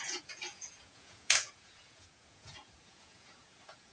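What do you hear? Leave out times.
A few sharp clicks and knocks from work on a tailoring table.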